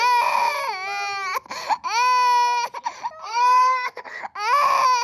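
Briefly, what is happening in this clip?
A crawling baby crying hard in long, high wails with short gasps for breath between them, startled into tears by a balloon bursting.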